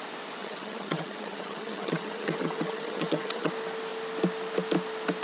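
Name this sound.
keyboard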